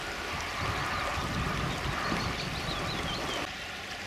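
River water flowing under the bridge, a steady quiet rush, with a short run of a bird's faint high chirps about two seconds in.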